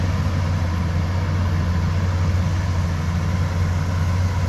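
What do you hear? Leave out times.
Shantui crawler bulldozer's diesel engine running steadily under load as the dozer pushes soil, a low, even drone.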